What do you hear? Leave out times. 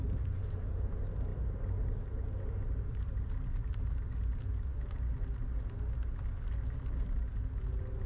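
Steady low rumble of an Amtrak passenger train running at speed, heard from inside the coach: wheels on rail and running gear.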